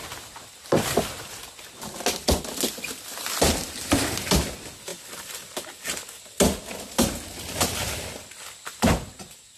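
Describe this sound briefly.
Blade chopping bamboo.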